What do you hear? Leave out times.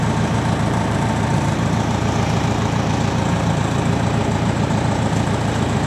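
An engine idling steadily, a constant unchanging hum.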